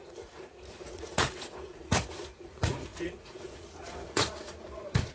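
A steel shovel blade chopping down into paper cement bags lying on gravel, splitting them open: five sharp strikes, the first three quickly one after another and two more near the end.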